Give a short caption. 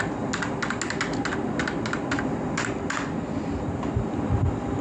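Typing on a computer keyboard.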